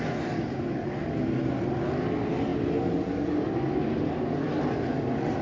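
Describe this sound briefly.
Winged 360 sprint cars' V8 engines running together on a dirt oval, a steady loud drone whose pitch rises and falls as the cars go around the track and pass by.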